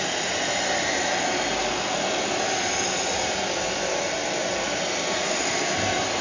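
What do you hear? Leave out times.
Hair dryer running steadily: an even rush of blown air and motor, its tone drifting slowly.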